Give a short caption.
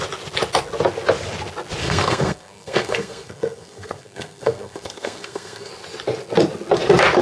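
A hard plastic battery box being handled and closed over its battery and wiring: scattered clicks and knocks of plastic parts and cable connectors.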